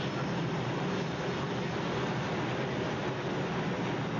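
Lisbon street tram rolling along its rails, heard from inside the driver's cab: a steady loud rumble of wheels and running gear, with a brief hiss right at the start.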